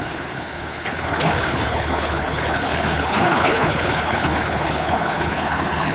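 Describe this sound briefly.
Komatsu PC120 hydraulic excavator's diesel engine running steadily under working load while it digs.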